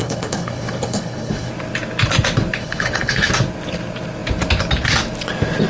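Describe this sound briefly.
Typing on a computer keyboard.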